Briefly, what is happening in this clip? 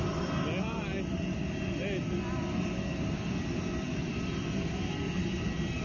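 Loud, steady whine and roar of a parked jet airliner on the apron, unchanging throughout, with faint voices underneath.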